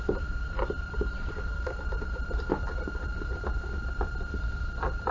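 Scattered small clicks and knocks of a screwdriver and hands working at the plastic back cover of a CRT TV, loosening its screws. A steady high whine and a low hum run underneath.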